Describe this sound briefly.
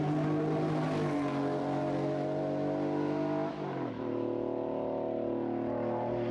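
Porsche 911 race car's flat-six engine at high revs, accelerating hard past and away uphill.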